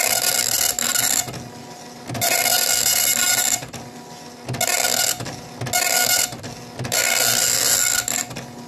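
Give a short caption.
Star LC-10C nine-pin dot-matrix printer printing lines of text.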